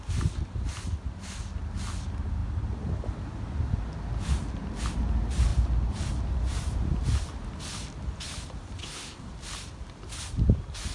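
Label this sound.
spray bottle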